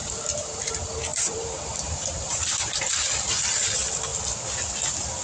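Newspaper masking and painter's tape crackling and rustling as they are peeled off a freshly spray-painted truck fender, in irregular short crinkles.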